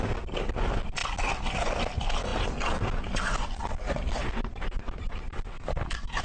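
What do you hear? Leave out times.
Loud, close crunching as a soft, crumbly block of pink-dyed "mianmian" (fluffy) ice is bitten and chewed, a dense run of crackles throughout.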